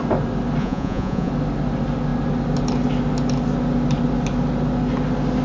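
A few faint, separate clicks of a computer keyboard and mouse being used, over a steady low hum.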